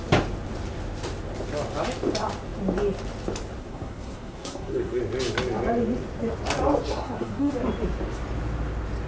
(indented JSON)
{
  "title": "berlin, hermannstr. - waschsalon / laundry",
  "description": "couple arguing, laundry ambience",
  "latitude": "52.47",
  "longitude": "13.43",
  "altitude": "59",
  "timezone": "Europe/Berlin"
}